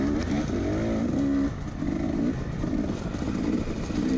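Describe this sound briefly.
Off-road dirt bike engine running under load on a trail ride, rising and falling with the throttle.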